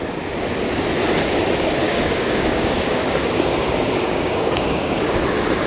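Steady rush of creek water.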